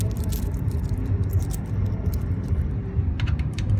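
Coins being fed into a vending machine's coin slot, clicking and clinking through the coin mechanism: a few clicks near the start, then a quick run of clicks in the last second, over a steady low hum.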